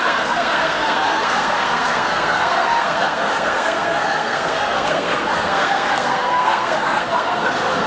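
Studio audience laughing in one long, unbroken laugh.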